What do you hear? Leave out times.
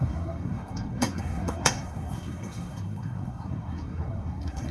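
Kitchen background: a low steady hum with a scattering of light clicks and clinks of dishes and utensils.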